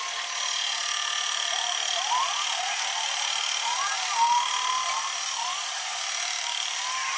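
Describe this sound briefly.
Metal lathe boring out the inside of a weld-repaired bearing housing: a steady high whine of the spinning work and cut, with short wavering tones from the boring tool on the metal now and then.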